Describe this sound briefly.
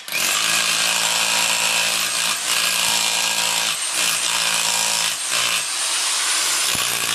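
TOTAL TH115326 1500 W SDS-plus rotary hammer chiselling into a masonry block.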